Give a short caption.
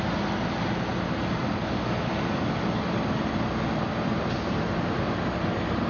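Detroit Diesel Series 60 14.0-litre inline-six turbo diesel in a Freightliner Columbia semi truck, running at a steady speed with no revving.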